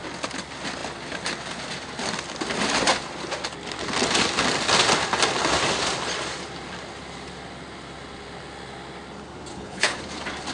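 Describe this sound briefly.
Kubota KX080-4 excavator demolishing a wood-frame house: wood splintering and debris crashing down in several loud, irregular bursts, over the steady hum of the machine's diesel engine.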